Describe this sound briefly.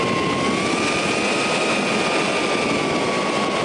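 Ultralight aircraft's engine and propeller heard from on board under heavy wind rush during a landing approach.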